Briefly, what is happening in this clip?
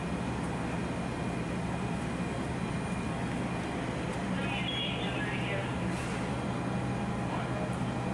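Fire apparatus diesel engine running steadily, a constant low hum.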